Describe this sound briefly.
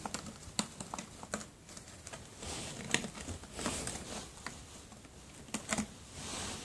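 Lop-eared rabbit gnawing and tugging at a cardboard Toblerone box: faint, irregular crunching clicks and cardboard rustling.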